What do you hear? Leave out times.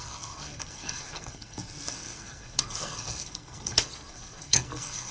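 Egg curry sizzling and simmering in a stainless-steel pan.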